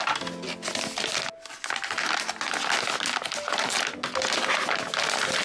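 Frosted plastic packaging bag crinkling and rustling in bursts as hands open it and slide out a tablet case, stopping shortly before the end.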